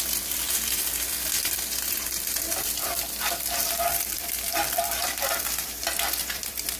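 Egg- and milk-soaked bread slices sizzling and crackling in butter and coconut oil in a skillet, while a metal slotted spatula turns them now and then.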